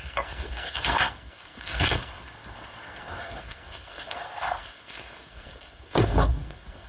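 Birch logs and branches being handled and loaded onto a log sled: scattered knocks and rustles, with a heavier thud about five and a half seconds in.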